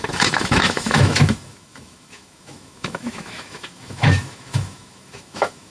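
Paper and packaging being handled, with a burst of rustling and crinkling for about a second and a half, then a few light knocks as things are put down and picked up.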